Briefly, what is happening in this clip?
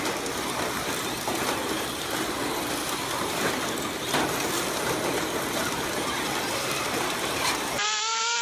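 RC car motors revving and whining past, their pitch rising and falling in several short bursts.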